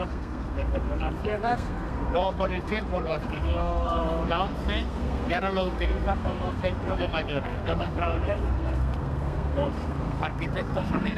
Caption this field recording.
Pacífico Puente Abierto - Transecto - Fundación Catalina Suárez